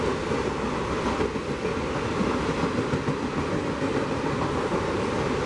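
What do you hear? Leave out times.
Express train's passenger coaches running through at speed close by.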